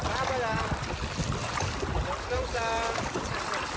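Dragon boat moving under paddle: a steady rush of wind on the microphone and water noise, with two short calls from the crew, one about half a second in and one about three seconds in.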